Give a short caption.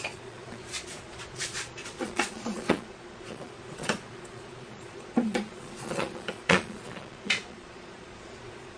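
Thin wooden beehive frame end bars clicking and clattering as they are picked from a loose pile and slotted one by one into a wooden frame jig: irregular sharp wooden knocks over a faint steady hum.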